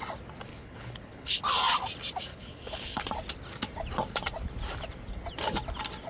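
Chickens clucking, a string of short calls with one louder, harsher call about one and a half seconds in.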